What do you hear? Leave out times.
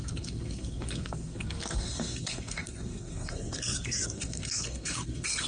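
Long-haired dachshund puppy biting and chewing close to the microphone.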